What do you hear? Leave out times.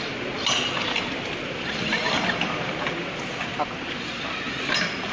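A small ladder-climbing robot's mechanism clicking and knocking against its metal pipe frame as it climbs: scattered short, sharp clicks.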